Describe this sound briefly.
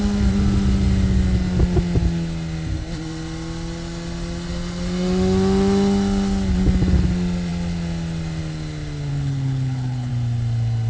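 Onboard engine sound of sport motorcycles at speed on a mountain road: the Ducati Monster 1200S's L-twin pulls up through the revs and drops back as it shifts.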